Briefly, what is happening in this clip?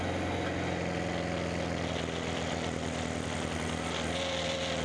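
Belarus 940 tractor's diesel engine at full throttle under heavy load on a tractor-pulling run, heard from the driver's seat.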